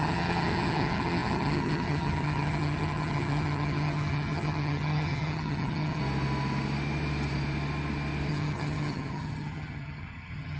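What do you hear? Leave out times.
Diesel farm tractor engine working under load.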